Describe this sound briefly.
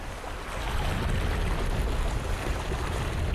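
Wind gusting across the microphone over sea water washing against the rocks.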